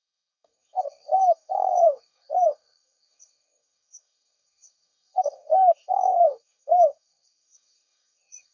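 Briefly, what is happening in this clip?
Spotted dove (tekukur) cooing: phrases of several quick, falling coos follow one another. They pause a few times.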